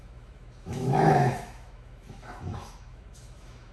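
Dogo Argentino giving short vocal sounds while playing tug of war with a rope toy: one loud call lasting under a second about a second in, and a shorter, quieter one a little later.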